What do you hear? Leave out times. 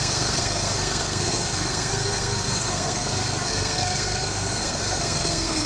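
Small petrol engines of a farm quad bike and its rotary slasher running while cutting weeds, a loud steady drone whose pitch wavers slightly as the load changes.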